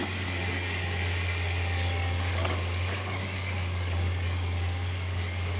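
Hydraulic excavator's diesel engine running with a steady low drone as the machine digs.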